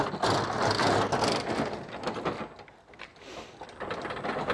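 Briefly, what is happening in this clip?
Electric pallet truck with empty forks rolled across brick paving.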